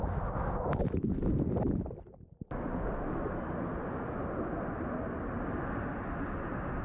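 Water and a rider rushing down an enclosed water-slide tube: a heavy, rumbling, crackling rush of water buffeting the microphone that fades out. About two and a half seconds in it cuts to a steadier, even rush of water as a ride on an inflatable tube begins.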